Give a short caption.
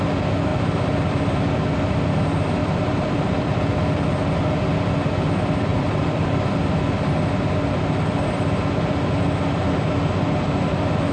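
Scania OmniCity bus engine and drivetrain heard from inside the passenger saloon while the bus drives at a steady pace: a loud, even drone with a few steady whining tones over it.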